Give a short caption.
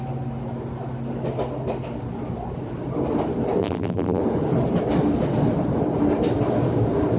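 Running sound of a JR 205 series electric train with external-fan traction motors: a steady hum of motors and fans mixed with wheel noise, and clicks as the wheels pass over rail joints.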